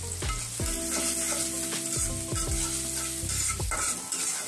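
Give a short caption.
Chopped onion sizzling in hot oil in an aluminium karahi, stirred with a metal spatula that scrapes and clicks against the pan.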